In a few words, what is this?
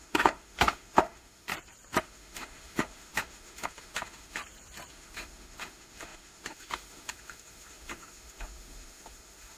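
knocking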